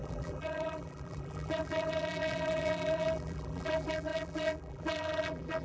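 Boat horn tooting in a pattern: a short toot, then a long blast of about a second and a half, then a string of quick toots and another long one, over the low steady hum of a boat engine.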